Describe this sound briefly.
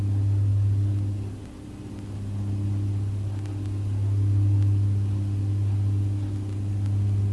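A steady low hum with a few fainter, higher steady tones above it, slowly swelling and fading in loudness.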